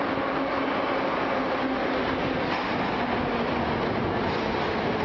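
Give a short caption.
Moscow Metro train running through the station: a loud, steady rumble of wheels on rails with a motor whine that falls slowly in pitch as the train slows.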